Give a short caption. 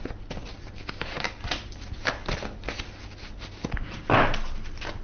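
A tarot deck being shuffled by hand: a run of short card clicks and rustles.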